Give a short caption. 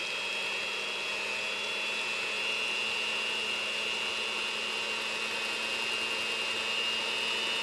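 Electric hand mixer running steadily, its twin wire beaters whipping egg whites to foam in a stainless steel bowl.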